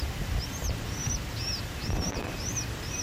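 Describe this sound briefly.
Pigeon squabs cheeping.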